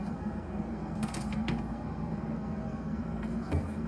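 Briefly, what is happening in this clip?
Wet-bar cabinet doors being opened by hand.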